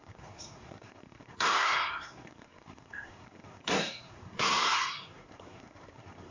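Three hard chops of a large knife through raw chicken onto a plastic cutting board, each a sharp knock that rings out briefly; the first about one and a half seconds in, then two close together near the middle.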